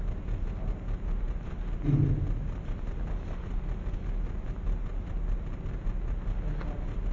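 Steady low rumble of room background noise, with a brief low murmur from a voice about two seconds in.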